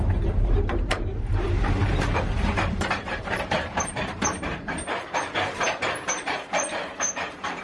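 Indian Pacific passenger train carriage rattling and clacking as it runs on the rails. A deep rumble fades about three seconds in, leaving rapid rattling knocks several times a second with faint high squeaks; there is a single sharp click about a second in.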